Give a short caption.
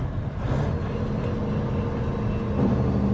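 Semi-truck diesel engine running under load, heard inside the cab.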